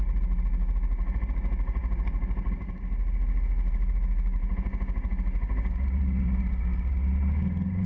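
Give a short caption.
Motorcycle engine heard from a camera mounted on the bike while riding, running steadily with its note rising in a few short accelerations, over a constant rush of wind and road noise.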